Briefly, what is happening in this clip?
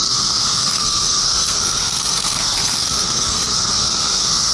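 Steady chorus of periodical cicadas: a continuous droning buzz that swells and eases slightly but never breaks.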